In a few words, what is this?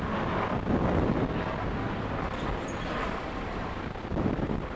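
traffic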